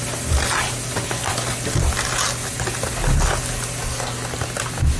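Aluminium foil crinkling as a cooked foil packet is pulled open by hand, in scattered sharp crackles.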